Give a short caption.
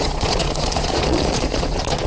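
Large plastic bag of potting soil crinkling and rustling as soil is poured from it into a small plant pot.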